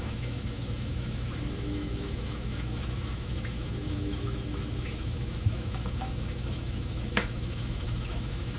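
Cooking oil poured from a plastic bottle into a pot, over a steady hiss from the kitchen stove; one sharp click about three-quarters of the way through.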